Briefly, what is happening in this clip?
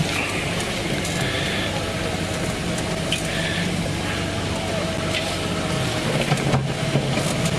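Safari game-drive vehicle's engine running steadily at low revs as the vehicle moves slowly through the bush.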